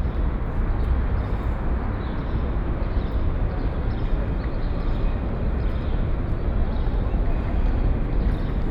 Munich International Airport, Germany - In the Square
In the Square, Birdsong